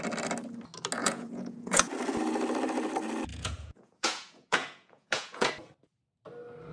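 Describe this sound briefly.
Quick metallic clicks and rattles as a router bit is fitted into a router table's collet and the router lift is cranked with its handle.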